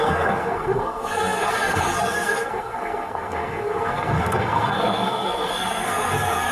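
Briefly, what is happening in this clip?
Scuba regulator breathing underwater.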